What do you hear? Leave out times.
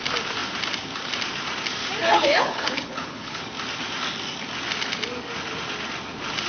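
Crowd murmur of many voices in a large hall.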